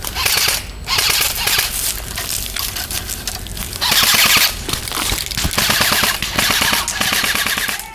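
Airsoft M4 carbine firing full-auto, a rapid clatter in uneven bursts, loudest about half a second in and again around four and a half and six and a half seconds in. The sound fades and cuts off abruptly just before the end.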